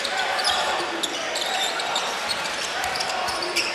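Steady murmur of a large indoor basketball crowd, with a basketball being dribbled on the hardwood court.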